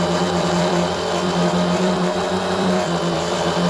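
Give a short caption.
A tricopter's three electric motors and propellers whirring steadily in flight, heard from the camera mounted on the craft.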